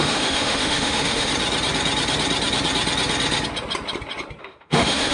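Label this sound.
snowblower engine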